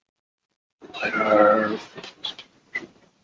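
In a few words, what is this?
voice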